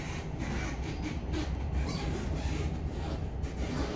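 Tram running along its rails, heard from inside the car: a loud, steady rumble of wheels on track with a deep low hum underneath.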